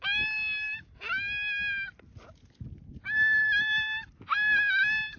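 A puppy crying in distress: four long, high-pitched cries, each held at a steady pitch for most of a second.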